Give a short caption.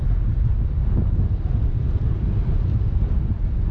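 Wind buffeting the microphone of a bicycle-mounted GoPro while riding, a steady loud low rumble.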